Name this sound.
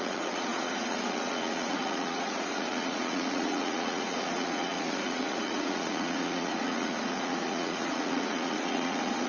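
slitting machine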